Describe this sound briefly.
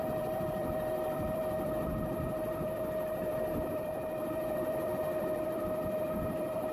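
Helicopter in flight, heard from inside the cabin: a steady, unbroken engine whine over the low beat of the rotor.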